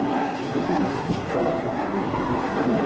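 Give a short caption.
Running noise heard inside a KiHa 110 series diesel railcar on the move: the wheels rumble over the track with a dense, irregular clatter of clicks.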